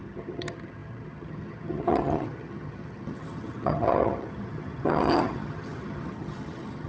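Small items handled on a wooden tabletop: a light click about half a second in, then three short, soft knocks, the later ones from a small ceramic dish being set down and picked up.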